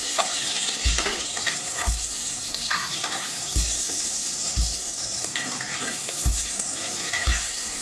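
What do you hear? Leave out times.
Butter and oil sizzling in a frying pan around a brick-pastry parcel, with a metal spoon scooping and clinking in the hot fat.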